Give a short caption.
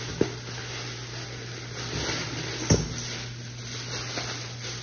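Metal kitchenware knocking as a rice cooker's inner pot is emptied into a stainless steel mixing bowl and set down.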